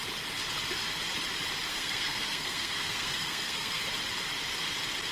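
Steady rush of water running over the rocks and small rapids of a shallow stream.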